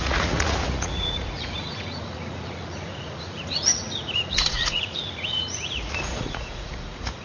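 Songbirds chirping in a forest ambience: short, quick up-and-down chirps over a faint steady hiss, busiest about halfway through. A brief noisy swish opens it and is the loudest sound.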